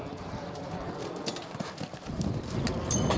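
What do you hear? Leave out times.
A horse cantering on a sand arena and jumping a showjumping fence.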